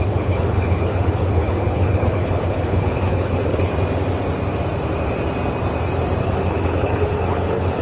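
Amtrak diesel locomotive approaching slowly. Its engine gives a steady low drone under a faint high whine that rises slightly in pitch toward the end.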